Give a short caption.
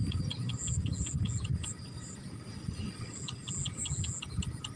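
Insect chorus, cricket-like: trains of rapid pulsed chirps, repeated short high chirps and a steady high whine, over patchy low rumble.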